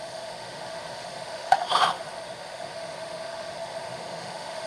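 Low, steady sizzle of chili seed oil heating in a wok under dried hairtail strips, with a short clatter about two seconds in.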